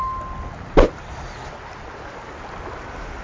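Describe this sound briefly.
Gentle sea washing over shore rocks, with light wind.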